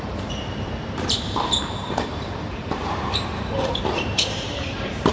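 Tennis ball being hit by rackets and bouncing on a hard court during a rally: a series of sharp knocks, the loudest near the end, with short squeaks of tennis shoes on the court in between.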